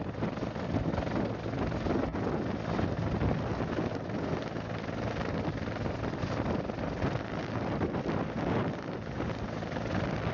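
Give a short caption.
Rescue helicopter hovering low during a hoist, its rotor beating steadily, with a thin high whine running throughout.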